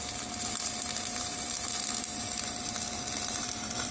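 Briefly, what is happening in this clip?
Dual-shield flux-cored MIG welding arc burning steadily as a weld run is laid with 1.2 mm wire at about 27 volts.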